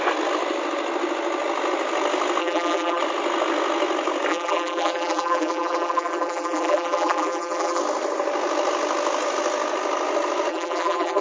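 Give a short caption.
Diesel engine of a JCB 3DX backhoe loader running steadily with a mechanical rattle as it digs and swings soil.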